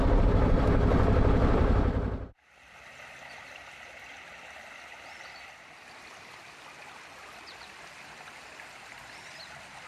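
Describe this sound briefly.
Suzuki V-Strom 650's V-twin engine running steadily as the motorcycle rides a gravel road.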